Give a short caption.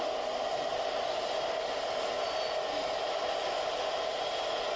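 Steady whirring rumble of gauge 1 model trains rolling along the layout's track.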